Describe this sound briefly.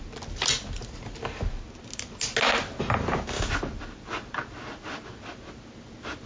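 Off-camera handling noises on a tabletop.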